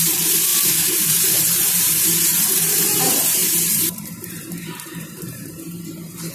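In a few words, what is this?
sizzling batter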